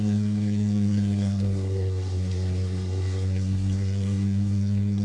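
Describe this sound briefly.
P-51D Mustang's Packard Merlin V12 engine running on the ground with the propeller turning, a steady deep note.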